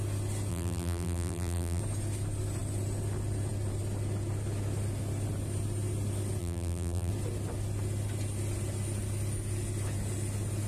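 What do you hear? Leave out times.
Heavy construction machinery's diesel engine running steadily.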